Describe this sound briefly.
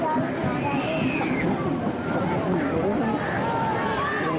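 Several people talking at once, their voices overlapping into a busy chatter.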